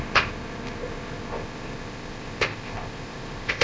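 Light, sharp ticks about once a second in a quiet room, with a quick cluster of clicks near the end.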